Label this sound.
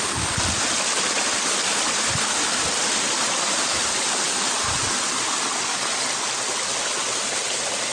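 river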